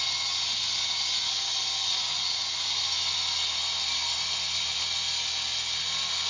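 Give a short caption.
A power tool running steadily.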